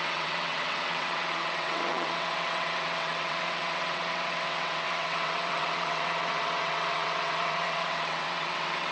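Piper Cherokee's piston engine and propeller droning steadily at climb power, heard from inside the cockpit.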